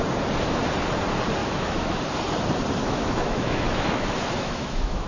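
Small waves breaking and washing up over a sandy beach, a steady hiss of surf and foam running over wet sand. A low rumble of wind on the microphone swells about four and a half seconds in.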